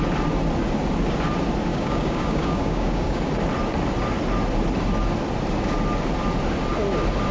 St Mary's, Whitchurch-on-Thames - Meditation in St Mary's Church
A fifteen minute meditation at St Mary's Church in Whitchurch. Recorded on a SD788T with a matched pair of Sennheiser 8020's either side of a Jecklin Disk.
Reading, UK, 22 June 2017